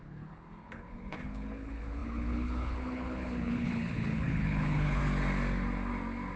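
A motor vehicle passing on the street, its engine growing louder to a peak about five seconds in, then fading. Two light clicks come just before it builds.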